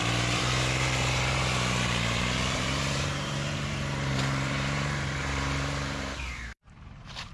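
Diesel tractor engines running hard under heavy load, hauling a loaded trailer out of soft soil, so heavy that the front wheels of the New Holland lift off the ground. The engine note holds steady with slight dips in pitch, then cuts off abruptly about six seconds in.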